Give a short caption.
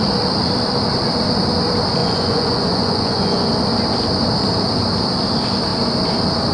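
Steady chorus of crickets: an unbroken high-pitched trill that never lets up, over a soft low background hiss.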